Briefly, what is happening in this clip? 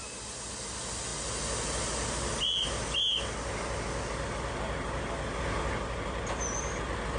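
DE10 diesel locomotive starting a tourist train: an air hiss and a knock.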